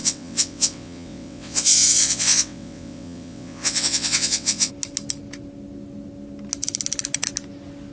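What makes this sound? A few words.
electric razor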